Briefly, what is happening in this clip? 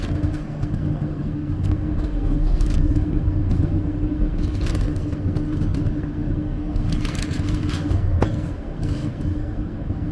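A steady low rumble with a faint hum throughout, overlaid by short rustles and clicks as a metal spatula lifts pizza toasts off a mesh screen and paper wrappers are handled.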